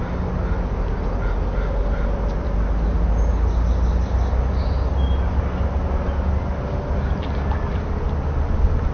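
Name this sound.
waterfowl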